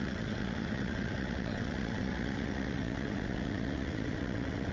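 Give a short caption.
Large marine diesel engine idling loudly and steadily in a boat's engine room.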